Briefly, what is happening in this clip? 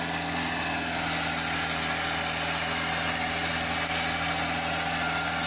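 A vehicle's engine idling steadily, a constant low hum that does not change in pitch.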